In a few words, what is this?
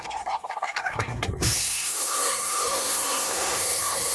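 power tool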